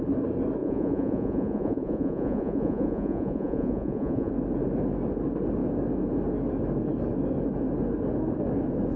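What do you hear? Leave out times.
Steady running noise inside a Hokuriku Railroad 03 series electric train: wheels on the rails and the traction motors of this ex-Tokyo Metro car with Mitsubishi IGBT inverter control, on the move between stations.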